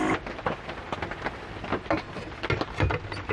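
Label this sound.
water dispenser pump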